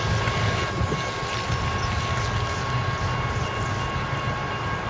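Steady low rumble and even hiss of cars driving over wet pavement, with an approaching diesel freight train in the mix and a faint steady high whine throughout.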